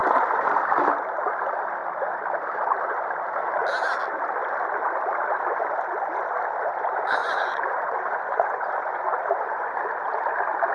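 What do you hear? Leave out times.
Shallow river water running steadily over and along a concrete sill, a continuous rushing gurgle, broken by a few short knocks and splashes.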